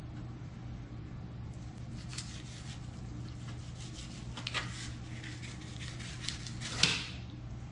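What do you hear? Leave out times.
A knife filleting a mangrove snapper on a cutting board: scattered scrapes and a few sharp knocks, over a steady low hum.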